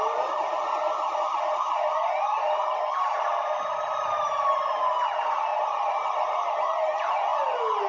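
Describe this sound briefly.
Several police sirens sounding at once: slow rising and falling wails overlapping each other over a fast warble.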